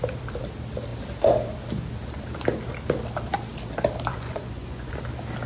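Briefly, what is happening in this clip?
Great Dane puppy chewing and crunching a raw carrot: faint, irregular crunches.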